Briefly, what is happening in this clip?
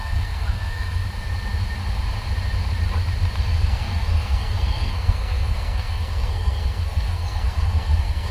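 Wind buffeting an action camera's microphone in paraglider flight: a steady, deep rumble of wind noise with small swells in strength.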